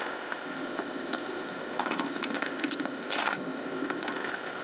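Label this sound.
hand tools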